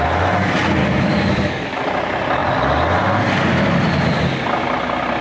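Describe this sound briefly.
Freshly rebuilt Cummins N14 inline-six diesel in a Kenworth T800 idling steadily.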